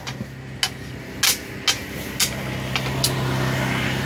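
Wooden xiangqi pieces clacking as they are handled on a wooden table, about six sharp clicks spread irregularly. A steady low engine hum sets in partway through.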